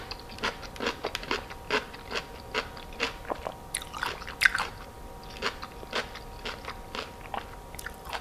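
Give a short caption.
A person chewing crunchy food close to the microphone.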